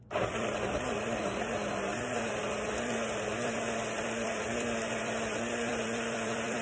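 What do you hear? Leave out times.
Small bullet blender's motor running, pureeing a seasoning mix of scallion, onion, garlic, thyme and spices in olive oil. A short pulse comes first.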